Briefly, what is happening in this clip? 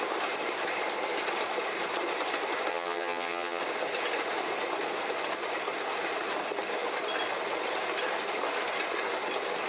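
1883 Hunslet narrow-gauge steam locomotive running along the line, a steady noise of wheels on rails and the engine working.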